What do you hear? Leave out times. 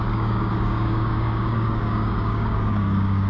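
Toyota LandCruiser 80 Series engine pulling steadily under load as the vehicle climbs a steep, rutted four-wheel-drive track, heard from inside the cabin as a continuous low hum with road noise.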